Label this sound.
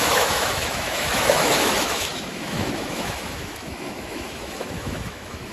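lake waves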